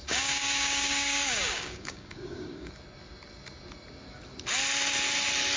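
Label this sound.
drill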